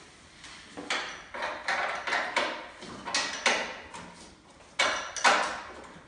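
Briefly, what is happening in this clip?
Irregular metallic clinks, scrapes and rattles of a hand tool working fasteners and sheet-metal engine tin on a VW 1600 dual-port engine during teardown.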